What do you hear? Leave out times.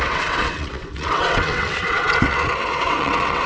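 Leftover water draining from a freshly cut copper supply pipe into a plastic jug, a steady hiss.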